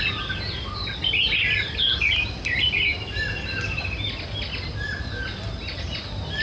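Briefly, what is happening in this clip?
Several birds calling and chirping, with scattered bursts of quick high chirps.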